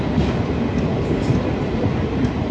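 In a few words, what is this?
train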